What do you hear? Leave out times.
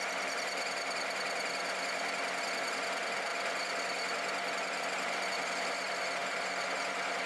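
Metal lathe running, its three-jaw chuck spinning a lathe center while a cutting tool turns a cone on it: a steady machine whine with a squeal from the cut.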